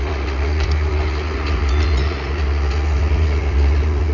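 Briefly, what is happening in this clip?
Diesel-hauled passenger train passing.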